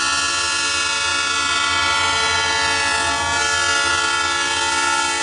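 A Ferromex diesel locomotive's air horn blowing one long, steady chord of several notes as the train approaches a street crossing, warning traffic.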